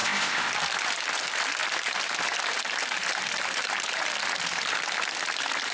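Audience applauding with dense, steady clapping. The band's last held chord stops about half a second in.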